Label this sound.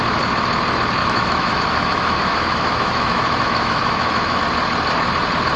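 diesel engine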